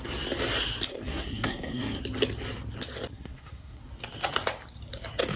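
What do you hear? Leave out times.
Powdery frozen ice chunks being bitten and chewed close to the microphone: dense, irregular crunching.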